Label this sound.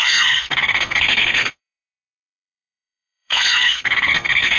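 raccoon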